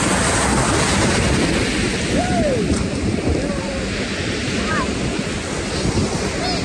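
Sea waves washing onto a beach, with wind buffeting the microphone. Faint distant voices come through now and then.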